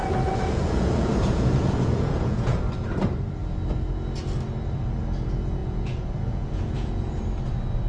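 Singapore MRT train running: a steady rumble with a steady motor tone over it, and a few sharp clicks from about two seconds in.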